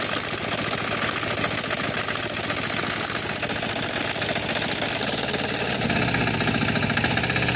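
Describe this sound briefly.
Small engine of a walk-behind two-wheel tractor with a sickle-bar mower running steadily.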